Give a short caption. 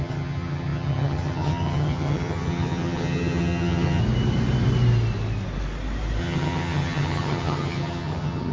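Street traffic: a motor vehicle passing close by.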